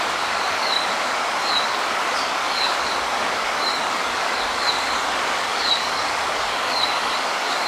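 Steady rush of a shallow river running over riffles, with a short high chirp repeating about once a second.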